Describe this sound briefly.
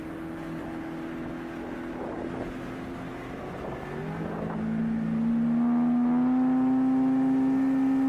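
Bass boat outboard motor running at speed with a steady drone.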